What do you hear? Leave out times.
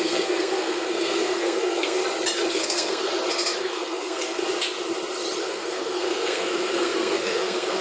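Gulab jamun dough balls deep-frying in a large kadhai of hot oil: a steady sizzle.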